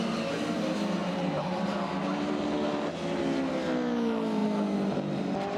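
Engines of several classic Mini racing cars running hard, several engine notes overlapping, their pitches rising and falling, with a brief drop about two and a half seconds in.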